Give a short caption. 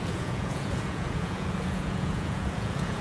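Toyota car's engine idling: a steady low hum, so smooth that it barely seems to be running.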